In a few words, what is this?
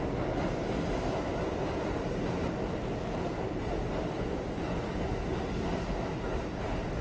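subway train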